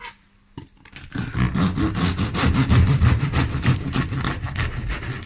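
Bread knife sawing through a crusty sourdough loaf in quick back-and-forth strokes. The cutting starts about a second in and stops just before the end.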